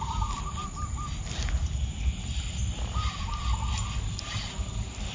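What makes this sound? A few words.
bird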